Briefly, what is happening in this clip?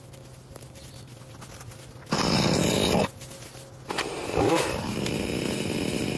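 A small petrol engine of a handheld yard tool: a short loud burst.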